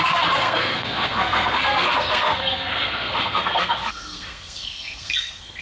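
Domestic fowl clucking and calling, busy and loud for about four and a half seconds. After a sudden drop it turns quieter, with short, separate bird calls and chirps and a brief rising whistle near the end.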